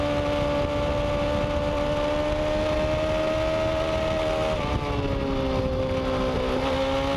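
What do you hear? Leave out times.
Yamaha R6's inline-four engine running hard at high revs.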